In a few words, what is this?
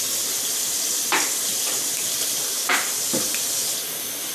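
kitchen sounds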